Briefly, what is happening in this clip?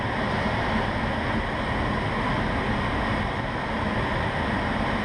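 Steady rush of air over the canopy inside the cockpit of an IS-28B2 two-seat glider in flight: an even, unbroken noise with no engine in it.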